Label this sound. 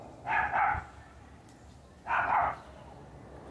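dog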